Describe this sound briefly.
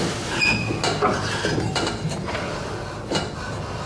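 Hand and tool scraping and rubbing on the underside of a riding mower's steel cutting deck.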